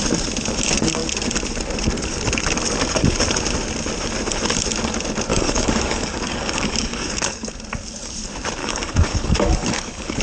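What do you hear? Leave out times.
Mountain bike tyres rolling over a dirt trail strewn with dry leaves, a continuous crackle with frequent knocks and rattles as the bike jolts over roots and bumps.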